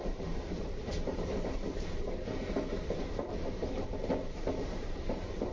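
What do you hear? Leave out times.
Shonan Monorail Series 5000 suspended monorail car running between stations, heard from inside the car: a steady rumble with a couple of faint clicks.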